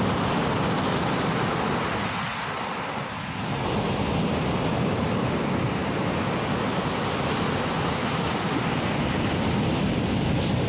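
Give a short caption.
Atlantic Ocean surf breaking on a sandy beach: a steady rushing wash of waves that eases off briefly a few times between breakers.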